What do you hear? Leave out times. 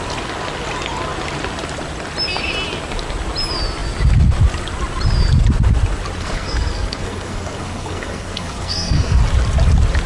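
Lakeshore ambience: a steady hiss of wind and water.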